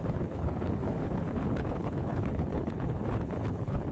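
Wind buffeting the microphone and the running noise of a passenger train in motion, heard from an open window of the moving train: a loud, steady rush.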